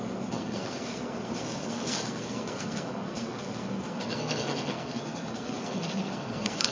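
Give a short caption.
A stylus scratching a drawing into a waxed mimeograph stencil laid over sandpaper, a continuous dry scraping.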